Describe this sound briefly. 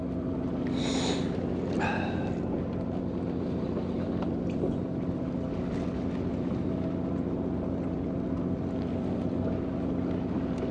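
Fishing boat's engine humming steadily on board, a constant low drone with a little wind on the microphone.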